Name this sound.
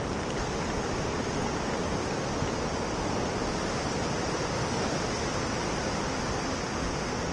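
ocean surf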